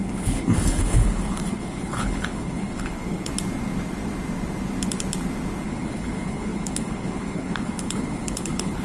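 Scattered, sharp clicks of a computer mouse and keyboard in use, with a dull thump about half a second in. A steady low hum runs underneath.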